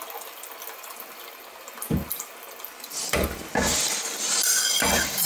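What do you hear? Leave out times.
Kitchen clatter: the faint hiss of a running tap fades.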